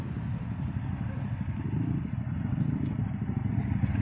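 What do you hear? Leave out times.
Several Honda Tiger motorcycles idling and running together in a group, a steady low engine sound with fast exhaust pulsing.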